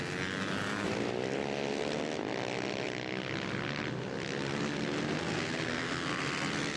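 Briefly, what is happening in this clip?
Several racing motorcycle engines revving up and down without a break, their pitches rising and falling over each other as the supermoto bikes accelerate and brake around the circuit.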